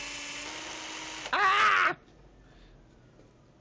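Cordless drill spinning a salvaged DC motor's shaft to drive it as a generator, a steady whine for about a second and a half. A louder burst with a wavering pitch follows for about half a second before the sound stops.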